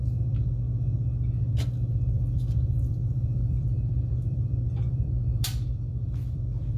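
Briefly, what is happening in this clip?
A steady low hum with a few faint light clicks while crumbled cheese is sprinkled over the tacos.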